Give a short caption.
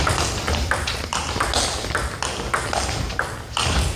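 Table tennis rally.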